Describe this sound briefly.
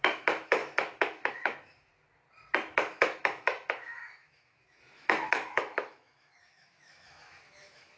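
Carving chisel driven into a wooden block by a mallet, in bursts of six to eight quick taps with short pauses between the bursts.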